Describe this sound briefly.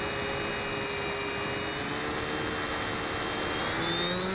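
The motor and propeller of an RC FPV model plane, heard from the plane's onboard camera: a steady whine over wind rush.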